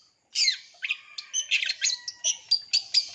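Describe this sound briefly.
Long-tailed shrike (cendet) singing a rapid, continuous string of sharp high notes mixed with buzzy chattering passages.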